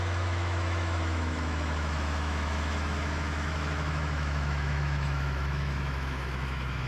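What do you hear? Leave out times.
Tractor engine running steadily during ploughing, a low, even drone.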